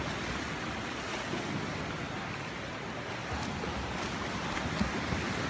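Steady, even wash of splashing from several swimmers racing freestyle, with a few faint clicks in the second half.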